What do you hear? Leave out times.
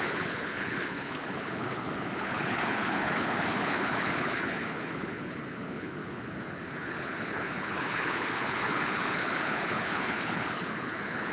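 Ocean surf.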